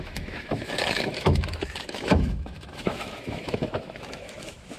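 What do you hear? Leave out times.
Hands rummaging through discarded cardboard boxes and plastic-wrapped packaging in a dumpster: continual irregular crinkling, rustling and knocks as items are shifted and pulled out.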